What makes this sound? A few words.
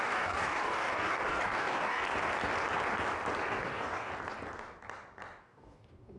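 applause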